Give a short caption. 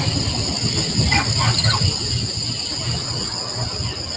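A chorus of night insects trilling: two steady high trills, with short chirps now and then, over a low rumble.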